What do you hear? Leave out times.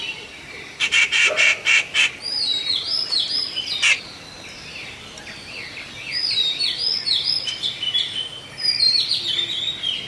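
Small birds chirping, with many short, high, downward-slurred calls coming through most of the clip.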